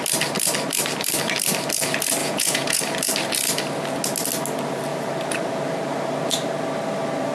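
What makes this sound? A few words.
ratcheting screwdriver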